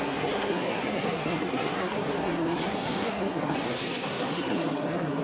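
A vintage Sprague-Thomson Paris metro train running along a station platform on steel wheels, loud and steady, with a spell of added hiss about two and a half seconds in.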